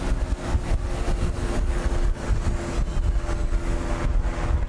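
Strong wind buffeting the microphone, a constant low rumble that flutters in level, with a faint steady hum underneath.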